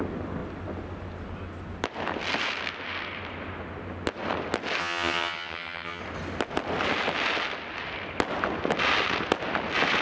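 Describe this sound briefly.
Fireworks display: a string of sharp bangs from bursting shells.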